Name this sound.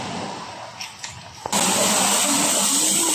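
ambient noise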